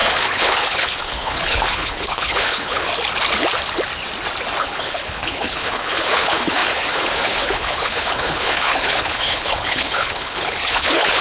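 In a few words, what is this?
water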